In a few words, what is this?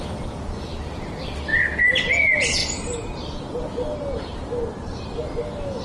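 finch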